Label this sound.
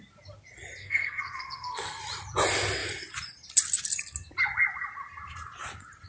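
animal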